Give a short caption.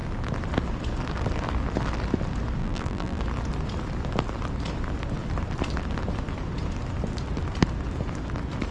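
Steady rain, with many sharp drop hits close by scattered through it and a few louder single ones, over a low continuous rumble.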